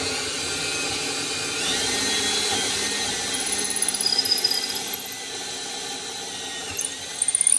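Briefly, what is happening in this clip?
Cordless DeWalt drill boring handle holes through a painted cabinet door, guided by a hardware jig. A few light clicks and handling knocks come first.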